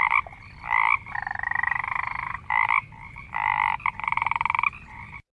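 Frog calling: short croaks about once a second, with two longer, rapidly pulsed trills between them. The calls stop briefly near the end, then resume.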